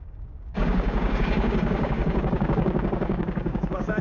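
Helicopter rotor chopping with a fast, even beat over engine noise as the helicopter hovers. It cuts in suddenly and loudly about a second in, after a low rumble.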